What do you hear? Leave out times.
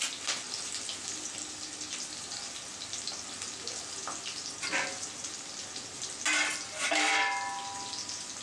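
Chopped tomato, capsicum and green chilli sizzling steadily in hot oil in an iron kadai.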